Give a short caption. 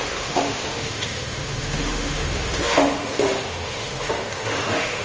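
Diced potatoes, onions and green chillies sizzling in hot oil in a metal pot, with a metal spoon scraping and knocking against the pot now and then as they are stirred to mix in the salt.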